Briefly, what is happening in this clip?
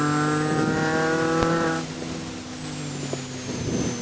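Inside the cabin, the 2006 Mini Cooper S JCW's supercharged 1.6-litre four-cylinder runs hard on track.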